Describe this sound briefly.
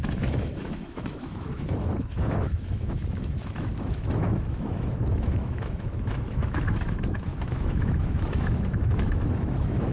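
Canyon Torque CF 9.0 mountain bike riding fast down a dirt and leaf-strewn trail, heard from an action camera on the bike or rider. Wind rumbles steadily on the microphone, and the tyres and bike clatter with many small knocks over roots and rocks.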